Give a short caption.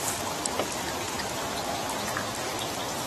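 Rain falling on a river, a faint, steady patter with scattered drop ticks.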